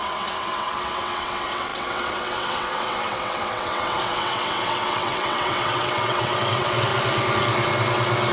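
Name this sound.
small motor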